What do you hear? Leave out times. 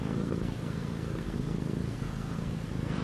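Six-month-old Munchkin kitten purring steadily and continuously, close up, while it kneads and mouths a soft pajama blanket in contentment.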